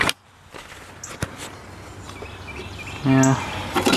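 A few light clicks and knocks from an old tube radio chassis and its metal speaker frame being handled, a cluster of them near the end, over faint steady outdoor background noise.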